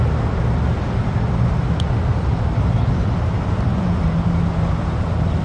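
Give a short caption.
Steady rumble of nearby highway traffic on Interstate 95.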